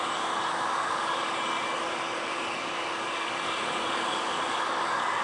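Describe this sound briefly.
Electric heat gun running steadily, its fan blowing hot air over faded plastic trim: a constant whoosh with a steady hum tone, swelling slightly a few times.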